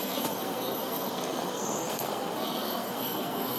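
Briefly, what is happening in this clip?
Tropical rainforest ambience: a steady high-pitched insect drone.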